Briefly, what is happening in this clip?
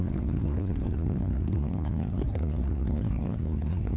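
Heavy wind buffeting on a microphone mounted outside a moving Nissan Skyline R33 GT-R, a steady low rush.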